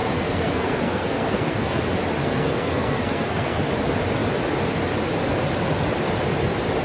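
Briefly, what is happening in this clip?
Mountain river's white water pouring over rock ledges and boulders into a pool: a steady, even rush with no change.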